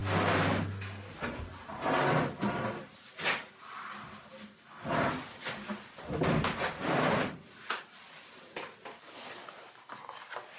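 A heavy round wooden tabletop being shifted, lifted and tipped on a wooden workbench, giving a series of scrapes and knocks of wood on wood. In the last few seconds come lighter clicks and rattles as a plastic router-bit case is opened.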